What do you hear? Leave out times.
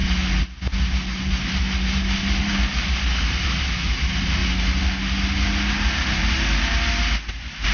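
Race car engine at speed, heard onboard over heavy wind and road noise, its note rising slowly through each stretch of throttle.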